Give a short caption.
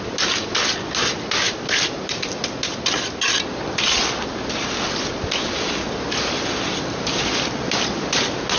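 Mortar being scraped and worked along the top of a volcanic-stone dry wall: an irregular run of scrapes and clinks against stone, with several louder bursts of scraping as more is tipped out of a bucket and spread.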